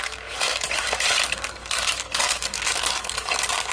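Clear plastic packaging bag crinkling and rustling in irregular crackles as hands handle it and pull small nail-product bottles out of it.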